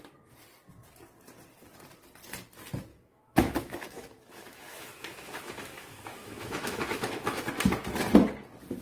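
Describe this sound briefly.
Plastic packaging of a toy animal set being handled: scattered crackles and clicks.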